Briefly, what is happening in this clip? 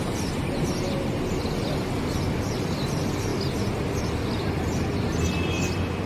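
City street ambience: a steady hum of traffic.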